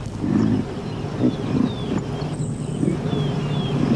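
Reindeer grunting softly: a string of short, low grunts, roughly one or two a second, with faint high chirps in the background.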